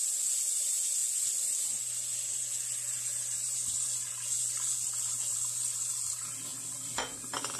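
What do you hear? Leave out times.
Kitchen tap water running steadily into a porcelain sink as glass canning jars are rinsed.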